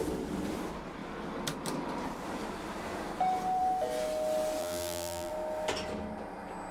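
ALT machine-room-less traction elevator travelling, heard from inside the glass car: a steady rushing of the ride, a held machine whine that steps down in pitch over a couple of seconds from about halfway, and a sharp click as the car stops.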